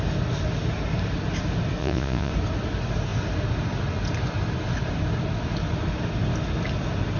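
Steady low rumble of an idling car, heard inside the cabin, with a few faint clicks.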